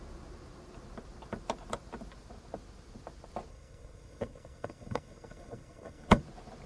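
Small plastic clicks and taps of fingers working an LED unit and its wire connector into a Suzuki Jimny Sierra's roof dome-light housing, with one sharper click about six seconds in.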